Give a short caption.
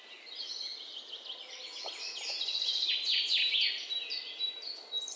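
Birds singing.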